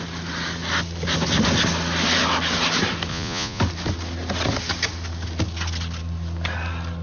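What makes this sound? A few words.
plastic wrap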